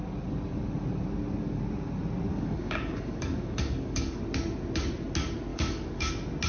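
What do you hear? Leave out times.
Blacksmith's hand hammer striking red-hot steel bar stock on an anvil, in clusters of several quick blows with short pauses between.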